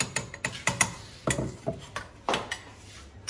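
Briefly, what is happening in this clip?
Stainless-steel mixer-grinder jar and lid clinking and knocking as they are handled and fitted onto the grinder base.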